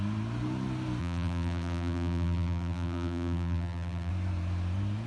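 Twin-turbo Lamborghini Aventador V12 at low revs, given light throttle a few times so that its note swells up and settles back slowly, about three times.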